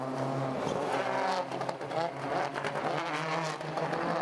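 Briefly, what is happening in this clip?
Turbocharged World Rally Car engines, several cars in turn, revving hard and shifting through the gears, the pitch climbing and dropping over and over. Sharp pops and crackles from anti-lag and backfires cut in between.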